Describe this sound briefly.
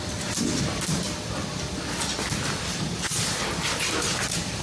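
Dog's claws clicking and tapping on a hard tile floor as a husky moves about playing with a cat: a handful of scattered sharp taps, faint overall.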